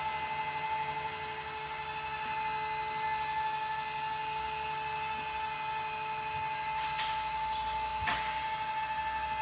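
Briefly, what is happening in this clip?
Electric lift motor of a toy hauler's power drop-down chairs running steadily as it raises the chairs, a steady whine and hum.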